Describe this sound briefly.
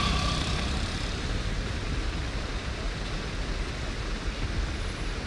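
Road traffic noise from a standstill jam: a steady low rumble of many vehicle engines idling and running, buses and trucks among them.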